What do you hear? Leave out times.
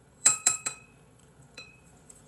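Metal spoon and chopsticks clinking and tapping against dishes and food containers, with scattered light clicks.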